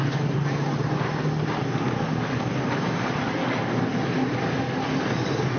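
Vintage tram running along its track, heard from the open top deck: a steady low hum with the rumble of the wheels on the rails.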